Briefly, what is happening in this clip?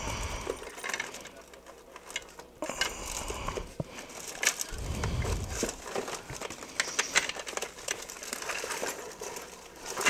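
Someone rummaging by hand among tools and loose items, searching for a screwdriver: irregular rustling and crinkling broken by scattered small clicks and knocks.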